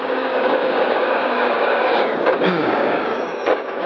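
Rally car's engine and road noise heard from inside the stripped cabin as it drives on, its engine note falling about two and a half seconds in, with a couple of clicks and a thin high whine near the end. The crew suspect a slipping clutch or a broken drive shaft.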